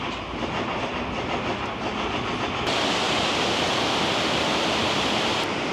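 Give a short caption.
Rushing water of a shallow mountain river tumbling over rocks and a small weir in a walled channel, a steady noise.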